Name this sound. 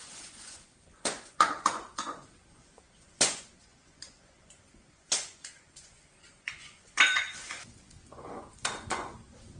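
knocks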